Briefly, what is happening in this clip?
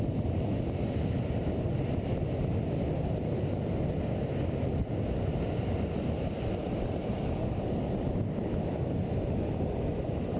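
Loud, steady wind rush on a camera microphone moving at downhill-skateboarding speed, mixed with the low rumble of skateboard wheels rolling over rough asphalt.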